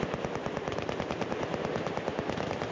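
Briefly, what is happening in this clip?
Many machine guns firing at once, a continuous dense rattle of overlapping automatic fire.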